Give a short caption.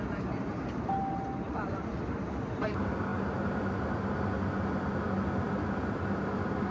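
Steady airliner cabin noise in flight, a continuous rumble from the engines and air system, with indistinct voices.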